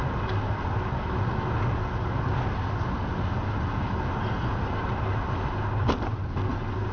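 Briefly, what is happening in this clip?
Steady low rumble of road traffic heard from a moving bicycle, with a couple of brief sharp clicks.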